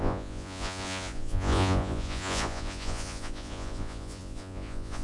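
Blocks of gym chalk being crushed and crumbled by hand, with irregular crunches and powder pouring back onto the heap; the heaviest crunch, with a dull thump, comes about one and a half seconds in.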